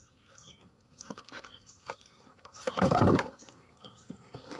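Wire-mesh fish trap being worked against the side of a boat as a large dead giant snakehead is taken out of it: light clicks and knocks, then one loud rough scrape about three seconds in.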